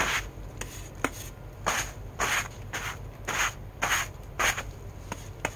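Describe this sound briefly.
Bristles of a small hand broom, loaded with green paint, raked across a white Tyvek coverall.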